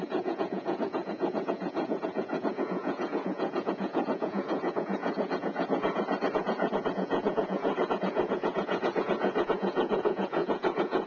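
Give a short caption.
Bachmann large-scale Shay model locomotive running with its train on garden-railway track.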